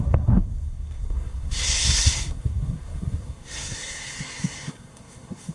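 A person breathing out hard twice, a short breath about two seconds in and a longer one near four seconds, over scattered low knocks and bumps of handling.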